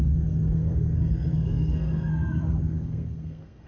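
A steady low motor hum that fades away near the end, with a few short high chirps in the middle.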